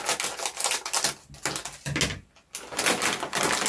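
Plastic snack bag of shrimp chips crinkling and crackling as it is cut open and handled, in two spells with a short pause in the middle.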